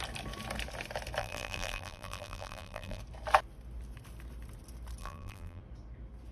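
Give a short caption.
Cooking at a pot of braised flounder.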